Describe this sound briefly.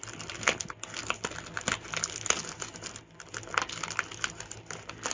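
Plastic courier mailer bag crinkling and tearing in irregular bursts as it is picked and cut open by hand.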